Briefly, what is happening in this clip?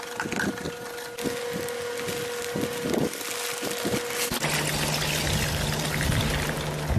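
Powdered cleanser shaken and poured onto wet sponges in a tub of water, with short taps and patters. In the later part a powder-caked sponge is squished and squeezed in the water.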